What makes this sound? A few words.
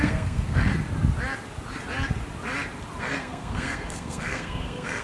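animal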